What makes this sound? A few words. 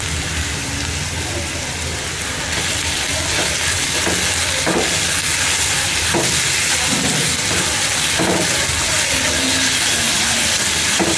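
frying food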